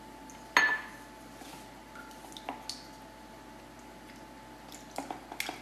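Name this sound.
dishes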